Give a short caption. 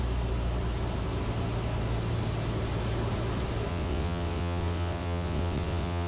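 Cessna 152's four-cylinder Lycoming engine and propeller running steadily in cruise flight, a constant drone heard inside the cockpit.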